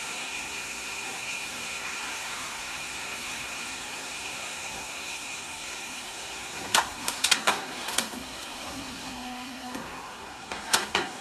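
K-style gutter roll forming machine running, a steady whirr with a thin high whine, as the formed gutter feeds out. Several sharp metal clanks come about six and a half to seven and a half seconds in, and a couple more near the end.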